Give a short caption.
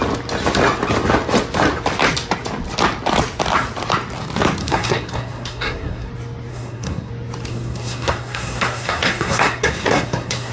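A West Highland white terrier chewing and tugging at crinkly plastic packaging.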